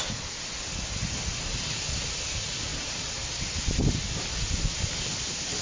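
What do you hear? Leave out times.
Steam locomotive approaching slowly, its steam hissing and growing steadily louder as it draws near.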